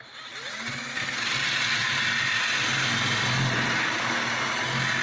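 Cordless drill with a hinge-boring bit cutting the round cup hole for a concealed cabinet hinge into a wooden door: the motor starts and rises to a steady whir within about a second, with the bit grinding through the wood.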